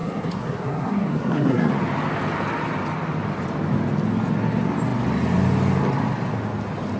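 A BMW X3 SUV's engine running at low speed as it drives over paving, with outdoor street noise around it.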